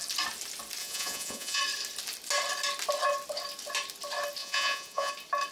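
Metal utensils scraping and knocking inside an All-Clad stainless steel sauté pan, about a dozen strikes, each leaving the pan ringing briefly, as browned garlic bits are gathered from the oil.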